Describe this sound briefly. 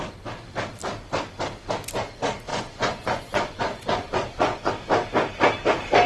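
JS-class 2-8-2 steam locomotive working a freight train, its exhaust beating in a rapid, even rhythm that grows steadily louder.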